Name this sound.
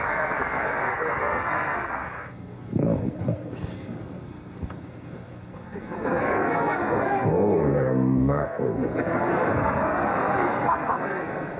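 audience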